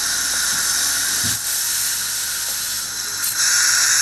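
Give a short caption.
Low-speed dental implant handpiece drilling in the jaw, with a surgical suction hissing steadily.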